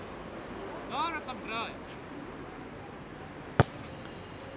Saint-Gilles, Belgium - Game of football
The sound of the boys playing football in the park. Recorded with Audio Technica BP4029 and FOSTEX FR-2LE.
België - Belgique - Belgien, European Union